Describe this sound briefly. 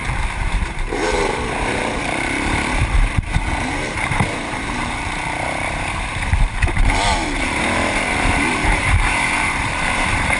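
Yamaha WR450F's single-cylinder four-stroke engine under race riding, revving up and dropping back again and again as the rider works the throttle and gears.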